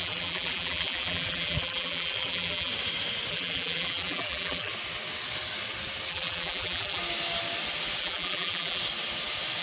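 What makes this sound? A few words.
angle grinder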